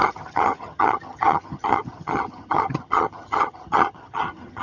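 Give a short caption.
An American bully dog panting hard and fast in an even rhythm.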